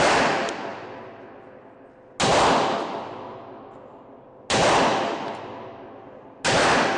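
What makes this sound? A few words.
pistol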